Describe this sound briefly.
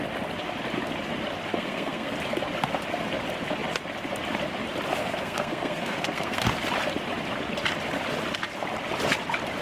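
Shallow woodland stream running over stones, a steady rushing with trickles.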